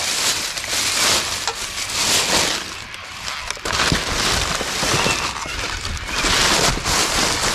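Thin plastic shopping bags rustling and crinkling as rubbish is rummaged through and pulled out of a wheelie bin, with scattered crackles and light knocks of plastic and cardboard being handled.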